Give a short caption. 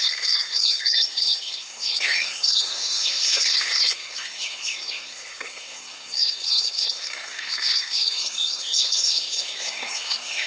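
Birds chirping and calling in quick runs of short, repeated high notes, over a thin, steady, high-pitched insect trill.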